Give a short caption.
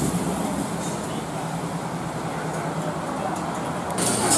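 Street traffic.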